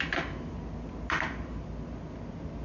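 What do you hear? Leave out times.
Keystrokes on the Apple //e keyboard: sharp separate clicks in short irregular groups with pauses between, as a login name, password and command are typed into a Raspberry Pi shell over the serial terminal.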